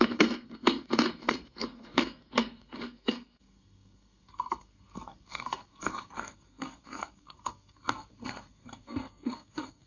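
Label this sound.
chewing chalk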